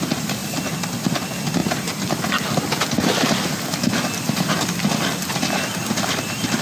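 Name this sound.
horse hooves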